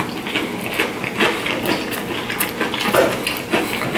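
Biting into and chewing a fried-oyster po' boy sandwich: many small crackles and clicks of chewing, with one sharper crunch about three seconds in.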